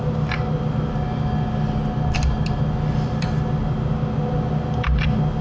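Sparse clicks of a computer mouse and keyboard, about eight in all, some in quick pairs, over a steady low electrical hum.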